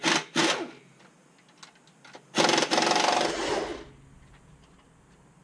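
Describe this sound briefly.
Power impact wrench hammering in six quick bursts.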